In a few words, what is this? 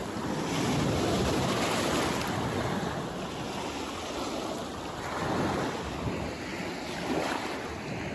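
lake waves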